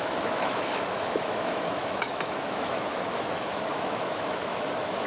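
Steady rush of water from the outflow below a river dam, with two short clicks about one and a half and two and a half seconds in.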